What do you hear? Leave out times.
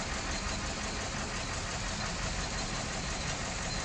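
Diesel engine of a Hyundai hydraulic excavator running steadily at close range while the machine digs and loads soil.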